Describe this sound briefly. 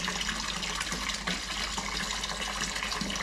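Thin stream of water from a wall fountain's spout splashing steadily into a stone basin.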